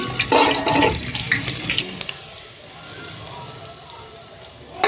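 Chopped onion sizzling loudly in hot oil with cumin seeds, dying down about two seconds in. A single sharp knock near the end.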